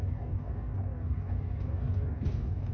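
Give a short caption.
Bus engine running with road noise, heard from inside the moving bus.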